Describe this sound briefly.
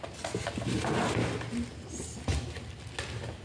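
Cardboard box and plastic packaging rustling and scraping as a blender's motor base is lifted out of its box.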